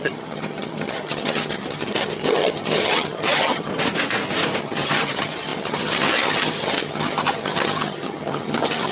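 A car headliner being handled and turned over on a cardboard box: fabric rustling and rubbing in irregular bursts, with a sharp click just after the start.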